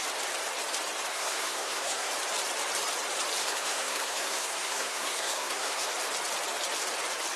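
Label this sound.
rain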